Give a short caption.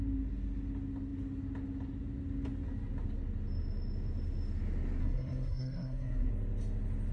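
Double-decker bus idling at a stop, its engine running with a steady low throb, heard from inside the top deck.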